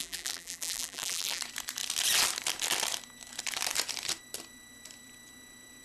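Foil wrapper of a trading-card pack being torn open and crinkled by hand, in a run of noisy bursts that stop about four seconds in.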